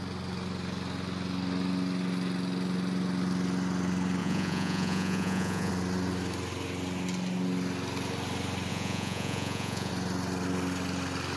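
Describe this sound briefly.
Walk-behind gas lawn mower engine running steadily while the mower is pushed across grass, with brief small dips in level a few times.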